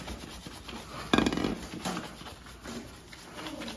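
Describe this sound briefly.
Fingers scrubbing shampoo-lathered hair and scalp at a shampoo sink, a close, irregular rubbing and squishing.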